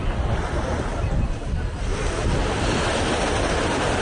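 Small surf breaking and washing up the sand, with wind buffeting the microphone. The wash grows louder a little past the middle.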